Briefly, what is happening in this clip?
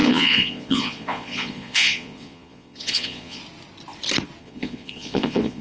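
Computer keyboard keys clicking as a short terminal command is typed.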